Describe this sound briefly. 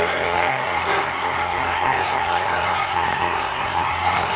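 Insects buzzing steadily, with scattered faint clicks.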